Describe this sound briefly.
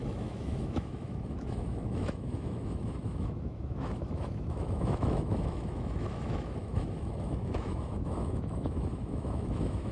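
Wind rushing over the microphone of a moving motorbike, with steady road and engine noise beneath it.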